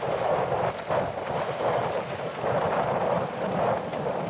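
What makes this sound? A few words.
wind and water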